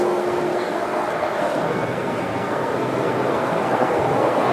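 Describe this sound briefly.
Steady noise of distant motorway traffic, slowly growing louder.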